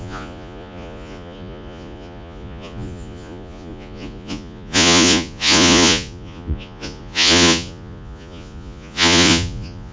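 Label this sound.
cordless drill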